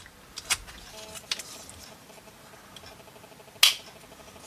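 Plastic parts of a modular wiring system being handled and clipped together: a few light clicks, then one sharp plastic snap about three and a half seconds in as a moulded clip latches.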